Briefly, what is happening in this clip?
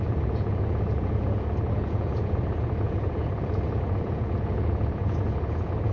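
Cummins ISL9 diesel engine of a 2011 NABI 416.15 (40-SFW) transit bus running at a steady speed, heard from inside the bus as an even, low drone.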